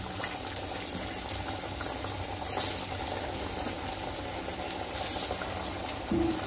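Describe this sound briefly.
Corn cutlets deep-frying in hot oil in a kadhai: a steady sizzle with scattered pops and crackles.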